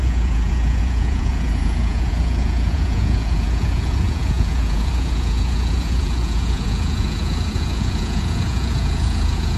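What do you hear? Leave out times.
Steady low traffic rumble.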